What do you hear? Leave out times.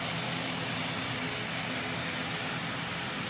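Twin-engine turboprop airliner's engines and propellers running loudly at high power on the runway, a steady roar with a faint high whine.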